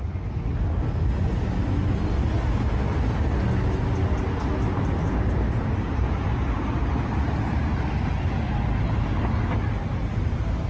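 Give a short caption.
City street traffic.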